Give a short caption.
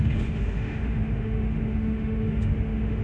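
Low, steady rumble on the deck of a large car ferry slowly coming into harbour.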